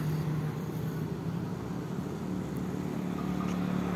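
Motor vehicle engine running steadily with road noise, a steady low drone.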